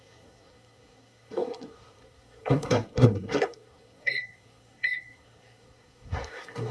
Sound effects > Objects / House appliances
Person using microwave and pushing the buttons on it